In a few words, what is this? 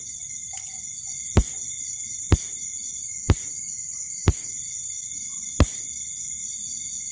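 flash tube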